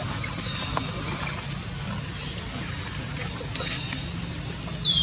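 Baby long-tailed macaque giving a single high-pitched cry that slides down in pitch near the end, over a steady low outdoor rumble with a few faint high chirps.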